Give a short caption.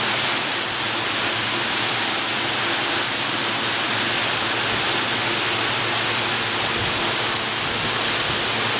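Automatic car wash gantry spraying high-pressure water over a car, a loud steady hiss of spray and water drumming on the bodywork. A faint steady machine hum runs underneath.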